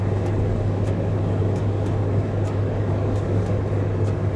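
Steady road and engine drone inside a van's cab at motorway speed, with a strong low hum. Scattered sharp ticks of raindrops striking the windscreen come at irregular intervals throughout.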